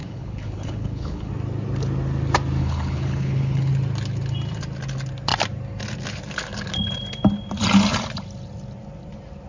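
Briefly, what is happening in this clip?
Water poured from plastic fish bags into a plastic bucket, with the bags crinkling and a few sharp clicks.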